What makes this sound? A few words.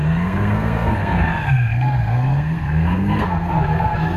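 car engine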